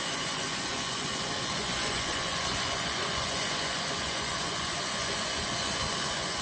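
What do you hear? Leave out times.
Large sawmill band saw running steadily and sawing lengthwise through a rain tree log, a continuous machine drone with a high steady whine.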